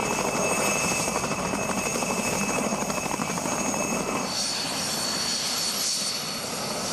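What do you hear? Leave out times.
Small helicopter running on the ground with its rotor turning: steady engine and rotor noise with high, steady whines.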